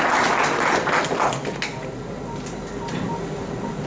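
Audience applauding, dying away about one and a half seconds in, followed by a few light clicks.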